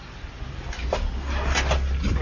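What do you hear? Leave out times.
Suzuki Multicab's 660 cc three-cylinder engine being started: a few clicks and knocks in the cab.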